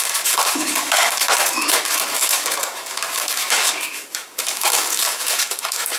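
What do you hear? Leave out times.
Hands working packaging: an irregular run of crinkles, scrapes and small clicks from cardboard, tape and plastic as the foam plane is freed from its box.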